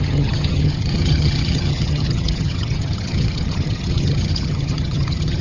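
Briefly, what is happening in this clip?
Steady low rumble of a fishing boat's engine, with wind buffeting the microphone.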